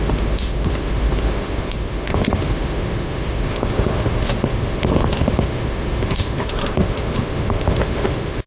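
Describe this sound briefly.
Steel handcuff jaw (Szco Supplies Scorpion 220041-SL) swung through its single-lock ratchet, giving sharp metallic clicks.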